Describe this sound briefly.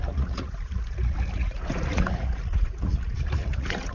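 Wind buffeting the microphone in a low, steady rumble, over the sound of water around a small fishing boat at sea.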